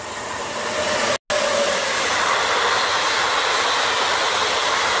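Express train passing through a station at speed, hauled by an electric locomotive: the rushing noise of wheels and coaches builds over the first second and then holds loud and steady as the coaches go by. The sound cuts out for an instant about one and a half seconds in.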